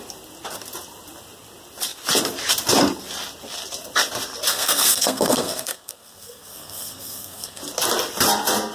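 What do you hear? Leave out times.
Cardboard template and bent sheet-steel panel being handled: rustling and scraping of cardboard against metal, with light taps and clatters of the sheet metal, in irregular bursts.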